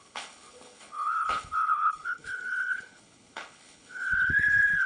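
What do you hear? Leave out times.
A person whistling a tune: four phrases of held, slightly wavering notes stepping up and down, with short breaks between them. Scattered sharp clicks and a few low thumps from handling or footsteps run underneath.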